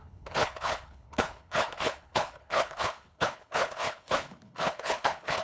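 Nerf Rival foam-ball blaster being cycled and fired over and over: a fast run of sharp plastic clacks, about four a second and often in pairs. A liquid-nitrogen-frozen foam ball is jammed in the barrel, so each pull fires nothing out.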